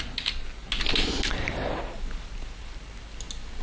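Typing on a computer keyboard: a short, faint run of separate keystrokes in the first half, with one sharper click about one and a half seconds in.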